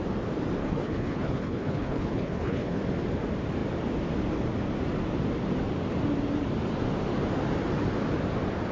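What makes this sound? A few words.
ocean surf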